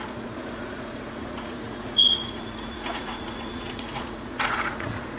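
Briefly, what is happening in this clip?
Hand pressing raw ground beef into stainless steel dog bowls: soft handling and squishing noises.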